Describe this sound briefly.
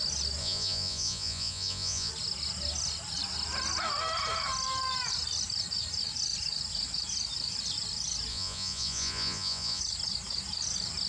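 Steady, rapid chirring of insects.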